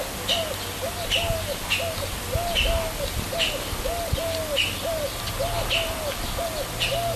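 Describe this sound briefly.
Garden birds.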